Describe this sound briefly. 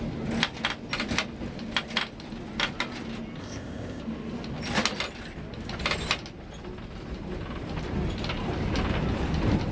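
Lisbon tram rolling on its rails, heard from on board.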